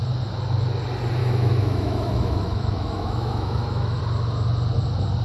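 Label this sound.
car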